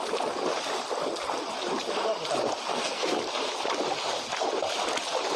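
Feet splashing through shallow river water as people wade along the riverbed, with many small uneven splashes over the running water.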